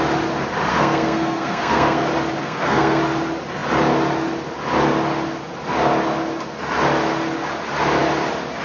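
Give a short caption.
A PET bottle washing line running.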